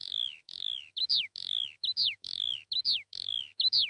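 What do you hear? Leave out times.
Eurasian skylark singing: a long, unbroken stream of rapid high chirps, trills and warbles.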